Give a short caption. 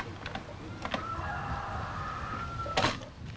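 Sharp clicks and knocks of a gun sling and its hardware being handled, about half a dozen spread through.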